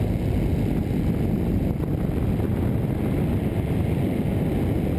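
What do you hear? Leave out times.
Ultralight trike's Rotax engine and pusher propeller running steadily in cruising flight, mixed with heavy wind rush over the wing-mounted camera.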